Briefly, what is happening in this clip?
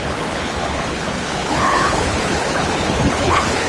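Waves breaking and washing up a sandy beach: a steady rush of surf.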